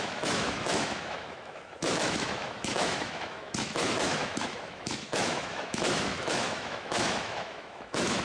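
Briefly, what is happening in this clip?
Blackboxx Pyro-Spektakel Level 1 firework battery firing a rapid, nearly unbroken run of shots and star bursts, with a few short lulls between volleys.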